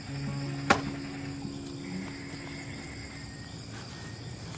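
A steady chorus of crickets and other insects, with one sharp snap about half a second in as a banana leaf is broken off the plant, and a few lighter clicks and rustles of the leaf near the end.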